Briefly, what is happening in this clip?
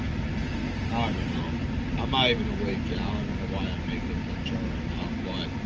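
Road and engine noise inside a moving car's cabin: a steady low rumble.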